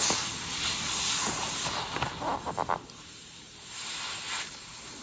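Hiss of a smoke-test setup pressurizing a nitrile glove stretched over an engine's throttle body, with rubbery rustling and a few squeaks about one and a half to two and a half seconds in as the ballooned glove is squeezed and handled.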